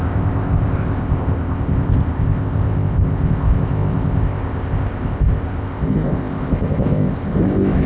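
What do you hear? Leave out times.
Porsche 911 flat-six engine and road noise heard inside the cabin while driving, the engine pitch rising and falling several times as the car accelerates and shifts through gears.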